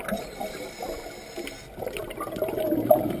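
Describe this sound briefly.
Scuba regulator exhaust bubbles, heard underwater, with a few brief lulls between breaths.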